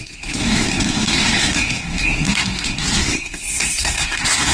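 Electric track motors and tracks of a scratch-built RC Caterpillar D6T bulldozer running under load as it pushes a 5–6 kg bucket of wheel weights, with a steady motor whine, clicks and scraping. It is a bench load test after the tracks were cleaned of clay, and the dozer moves the load without trouble.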